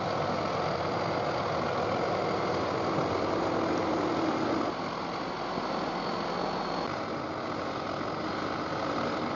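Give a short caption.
1976 John Deere 450-C crawler bulldozer's engine running steadily as the machine pushes a load of rock and gravel with its blade. The sound shifts abruptly several times.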